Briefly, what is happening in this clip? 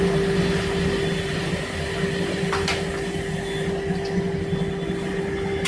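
Bag-type workshop dust collector's blower running steadily at full speed with an even hum. A few sharp knocks come over it as pine boards are laid on the saw table.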